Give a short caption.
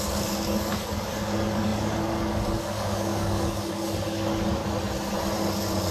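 Diesel engine of a piece of heavy equipment running steadily under work. Its engine note dips briefly a couple of times as the load changes.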